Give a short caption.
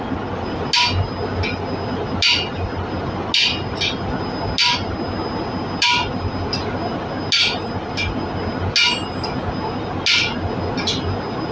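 Steel hammer striking a seat driver to drive a new exhaust valve seat into a diesel cylinder head.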